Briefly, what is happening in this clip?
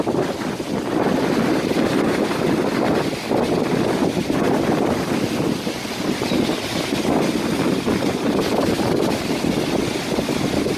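Wind gusting on the microphone over waves breaking on a sandy shore, loud and uneven.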